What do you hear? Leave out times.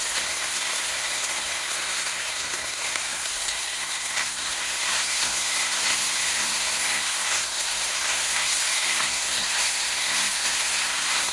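Pork and vegetables sizzling steadily in a hot cast iron wok on high heat, with a spatula clicking and scraping against the iron as the food is stirred and tossed.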